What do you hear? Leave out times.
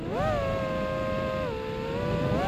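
A small vehicle's engine revving hard again and again, its pitch climbing and dropping back with each burst of throttle, with brief drops in sound between some bursts.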